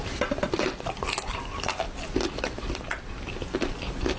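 Close-up crunching of a slice of unripe green mango being bitten and chewed: an irregular run of crisp crackles, several a second.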